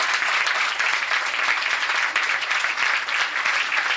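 Dinner guests applauding: dense, steady hand-clapping from a room full of people.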